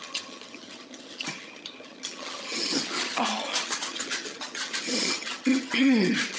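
Close-miked eating sounds of crunchy chicken rolled tacos: chewing, crunching and mouth clicks, busiest in the middle. Near the end comes a brief, loud pitched sound that rises and falls.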